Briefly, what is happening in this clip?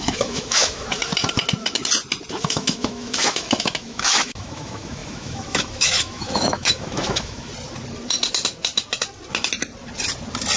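Steel bricklaying trowel scraping mortar and tapping on hollow clay bricks as they are set in place: irregular sharp clinks and scrapes.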